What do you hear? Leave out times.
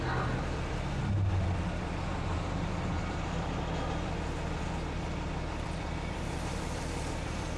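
Heavy vehicle engine idling steadily.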